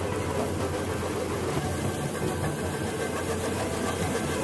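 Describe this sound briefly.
Rock-crushing plant machinery running: a steady low drone with constant irregular rattling and knocking of stone moving through the crushers and feeders.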